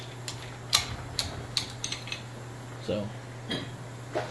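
Light metallic clinks and taps, about half a dozen in the first two and a half seconds, from steel hand tools and cylinder parts being handled, over a steady low hum.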